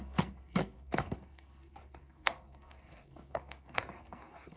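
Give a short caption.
Scissors cutting into a taped cardboard parcel and the cardboard being torn and pulled open.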